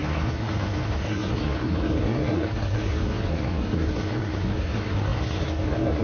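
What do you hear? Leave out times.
Freight train wagons rolling past at close range: a loud, steady rumble and rattle of steel wheels on the rails, with a thin steady high tone over it.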